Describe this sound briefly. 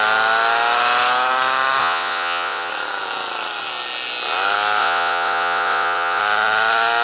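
Vintage rear-engine kart's two-stroke engine at racing speed, heard from the driver's seat.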